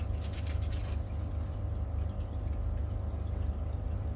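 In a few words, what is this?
plastic bag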